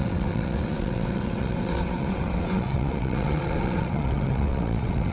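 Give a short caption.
Suzuki Raider 150 Fi's single-cylinder four-stroke engine running steadily as the motorcycle cruises at city speed, with road noise.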